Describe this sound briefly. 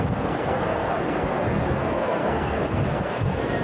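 Large crowd chattering, many voices at once with no single one standing out, over the steady splash of fountain jets. Wind rumbles on the microphone now and then.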